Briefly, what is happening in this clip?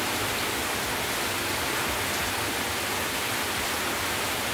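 Steady rush of running water: hot spring water flowing into a stone onsen bath.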